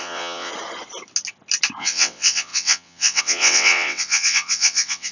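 A tissue rubbed over a circuit board to wipe off excess contact cleaner: first a continuous rub, then a fast run of short scratchy strokes, several a second.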